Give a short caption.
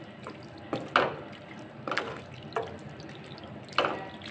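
Wooden spoon stirring tripe frying in oil and thick masala in an aluminium pot, giving irregular knocks and scrapes against the pot over a steady sizzle: the bhunai stage, where the masala is fried down in oil.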